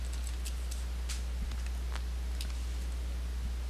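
A few faint, irregular computer keyboard clicks over a steady low electrical hum.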